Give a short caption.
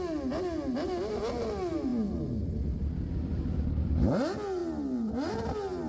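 Superbike engines revved with repeated sharp throttle blips, each rising quickly and falling back slowly.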